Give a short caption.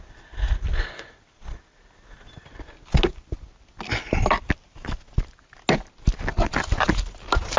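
Footsteps on leaf litter, scuffs and scattered knocks of a hand-held log lever against wood as a heavy oak log is pried off a plank skid, with a man's hard breathing.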